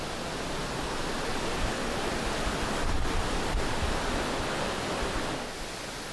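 A rocky mountain river rushing over stones at the bottom of a gorge, a steady hiss of water that swells in the middle and eases off near the end.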